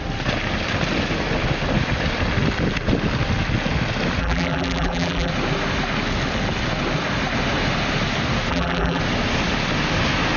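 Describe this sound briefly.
Rockfall: a continuous rumble of rock and debris crashing down a mountain slope.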